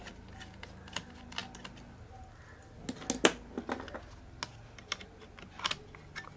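Scattered small clicks and taps of a screwdriver working the single screw of a laptop's metal RAM shield, then the tool put down and the shield handled and lifted off, with a cluster of louder clicks about three seconds in.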